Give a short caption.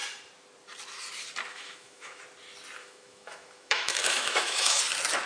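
Sheets of drawing paper in a bound pad being lifted and handled, rustling.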